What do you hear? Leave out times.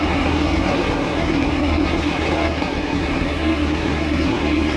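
ATV engine running steadily under way, its pitch easing down a little a few times and coming back up as the throttle changes.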